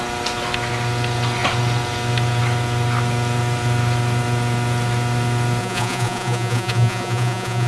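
Water boiling around a CRT electron gun driven at 145 volts DC, with scattered small ticks and crackles over a steady low electrical hum that sets in about a second in. The hum is weaker than the same setup gives on AC, when the water in the gun itself hums.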